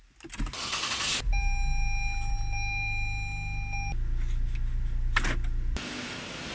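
Lexus SUV engine started with the push button: it catches about a second in and runs at a fast idle, with a steady high tone sounding alongside for about two and a half seconds. The idle settles lower about five and a half seconds in.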